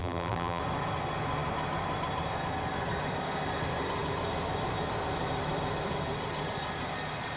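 Metal lathe running, its chuck spinning a steel workpiece with a bar tool in its bore: a steady machine noise with several steady tones, starting abruptly a fraction of half a second in.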